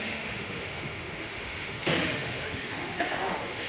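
Indistinct background voices of people talking, with a single sharp knock a little past halfway and a lighter one shortly after.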